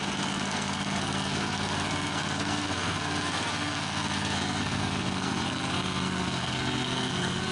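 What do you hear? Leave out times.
Heavily loaded log truck's diesel engine working hard as it climbs a steep dirt track.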